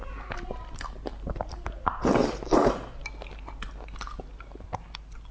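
Close-miked chewing and wet mouth clicks of someone eating noodles and meatballs in broth. There are two loud slurps, a little after two seconds in and again about half a second later.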